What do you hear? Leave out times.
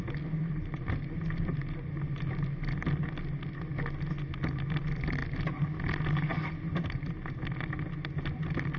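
Toyota Hilux engine running steadily, heard from inside the cab as it drives a rough dirt 4WD track, with occasional knocks and rattles from the body and suspension.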